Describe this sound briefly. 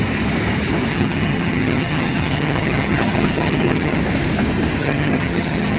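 Freight cars of a passing freight train rolling by at close range: a steady, loud sound of steel wheels running on the rails.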